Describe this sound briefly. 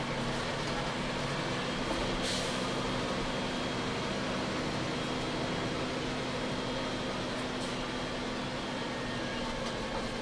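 Double-decker bus running, recorded near its axle.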